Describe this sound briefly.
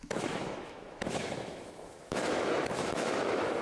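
Klasek 'Scream' fireworks battery (cake) firing.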